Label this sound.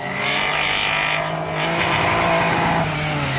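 car engine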